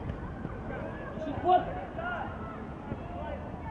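Distant shouts of players and coaches across an open football pitch over steady outdoor background noise, with one louder call just under two seconds in.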